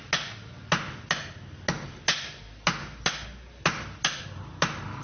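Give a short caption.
Hand hammer forging red-hot iron on an anvil.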